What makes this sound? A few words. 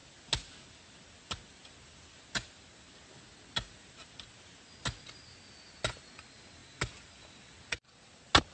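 bamboo striking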